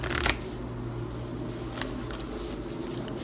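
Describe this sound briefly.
Deck of playing cards.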